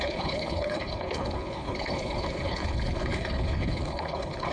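Bicycle riding over brick paving: a steady rumble with many small rattles and clicks.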